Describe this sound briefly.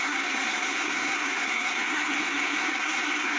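Electric food processor motor running steadily with an even whine, chopping and mixing a kibe mixture of bulgur wheat and ground beef.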